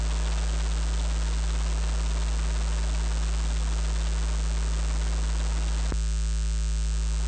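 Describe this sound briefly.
Steady electrical mains hum with hiss on the recording.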